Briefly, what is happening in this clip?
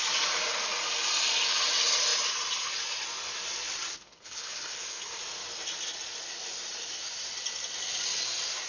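A 009 narrow-gauge model locomotive running with its three coaches: the steady whirr of its small electric motor and gears, with rattling wheels on the track.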